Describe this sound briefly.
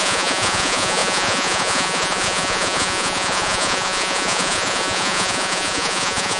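Steady, even rain-like hiss with no tune or rhythm.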